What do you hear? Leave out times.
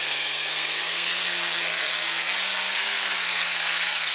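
Light pro stock International pulling tractor's turbocharged diesel engine running flat out as it drags the weight-transfer sled down the track.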